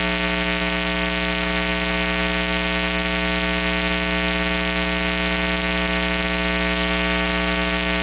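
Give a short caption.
Steady electrical mains hum, a buzzy drone made of many evenly spaced overtones, with a faint high whine that comes and goes.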